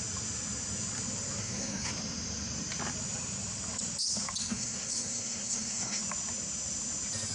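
Steady high-pitched insect chorus, likely crickets or cicadas, with a scattered handful of short crackles and ticks; the loudest comes about three and a half seconds in.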